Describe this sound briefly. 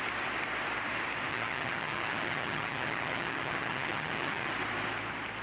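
A large audience applauding steadily in a standing ovation.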